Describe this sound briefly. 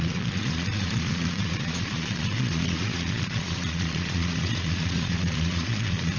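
OO gauge model freight train of container wagons running past on the layout: a steady rumble of wheels on the rails with an engine-like drone.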